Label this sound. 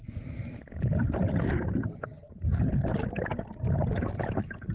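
underwater bubbles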